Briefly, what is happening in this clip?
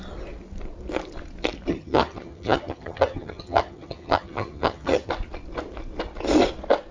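Close-miked eating of enoki mushrooms in chili sauce: quick, wet chewing and biting clicks that run on without a break.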